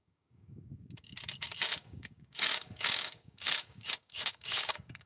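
Kobalt 24-volt cordless impact driver rattling in a series of short trigger bursts, about ten of them, as it backs out the 10 mm bolts holding the EGR valve on a Honda D16 engine.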